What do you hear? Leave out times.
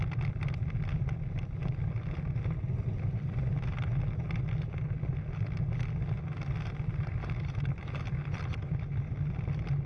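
Wind buffeting the camera microphone in a steady low rumble, over water rushing and splashing along the hulls of a Prindle 16 catamaran sailing fast, with constant crackles of spray.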